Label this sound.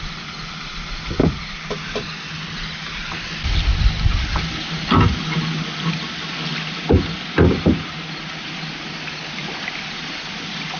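kayak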